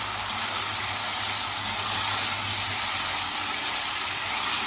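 Steady sizzle of tomato-onion masala frying in a steel pan as boiled red kidney beans and their cooking water are ladled in.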